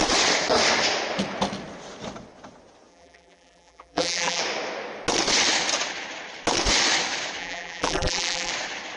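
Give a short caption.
Rifle shots from a .223 AR-15-style competition rifle (Savage Arms MSR 15 Competition).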